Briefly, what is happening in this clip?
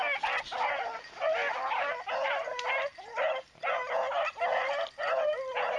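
A pack of beagles baying together on a rabbit's scent trail, many voices overlapping in quick yelps with only short breaks.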